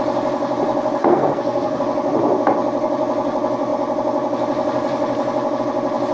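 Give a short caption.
Steady hum of a running motor, level and unchanging.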